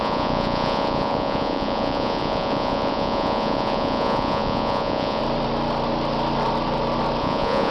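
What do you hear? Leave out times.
The sawdust-handling machinery runs in a steady, loud hum with several constant tones, while sawdust discharges through a cloth sleeve into a plastic-lined bin.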